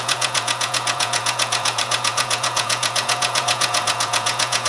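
Teletype Model 14 transmitter-distributor running, with a steady motor hum and an even, fast clatter of clicks. It is stepping punched 5-bit Baudot paper tape through its reader and transmitting it.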